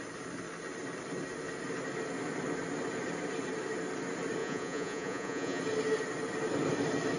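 Paulimot PM180-V mini lathe running steadily under power, its motor and gear train giving a continuous mechanical hum while cutting a thread.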